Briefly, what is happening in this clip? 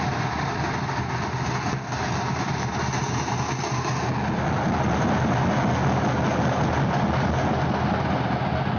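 A drum group beating many steel-shelled barrel drums and large bass drums together in a dense, unbroken rhythm.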